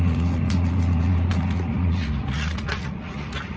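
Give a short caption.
Pages of a softcover picture book rustling as it is handled and turned.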